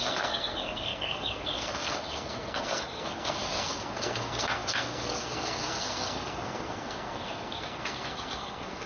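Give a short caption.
Translucent plastic rim tape rustling and crinkling as it is unrolled from its roll and wrapped around the edge of a bicycle rim, with several light clicks and taps as it is pressed against the rim.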